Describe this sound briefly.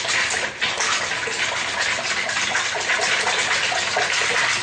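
Runny pudding mixture being stirred quickly by hand in a large bowl: fast, irregular sloshing and swishing of the liquid with the utensil.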